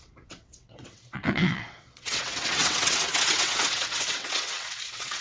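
Paper food wrapper crinkling loudly as it is crumpled up by hand, a dense crackling rustle lasting about three seconds that starts a little over halfway through.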